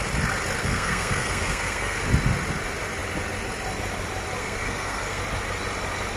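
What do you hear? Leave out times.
Diesel locomotive engine running steadily as a container train approaches out of a tunnel, with a few low thumps.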